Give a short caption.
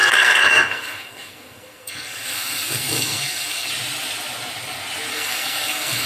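Kitchen utensils clattering: a wooden spatula knocking in a kadhai and against a plate in a run of separate knocks.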